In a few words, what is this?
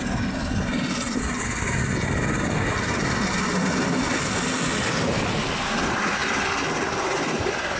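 steam train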